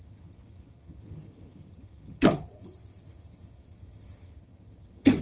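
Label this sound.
sewing machine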